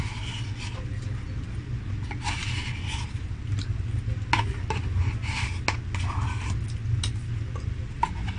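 Close-up eating sounds: a paper cup is handled and tipped to the mouth, with soft rubbing and scraping and scattered small clicks over a low steady hum.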